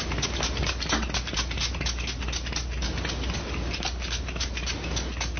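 A pump bottle of L.A. Girl Pro setting spray spritzed onto the face over and over in quick succession, short hissy puffs at about five a second, enough to put a lot on.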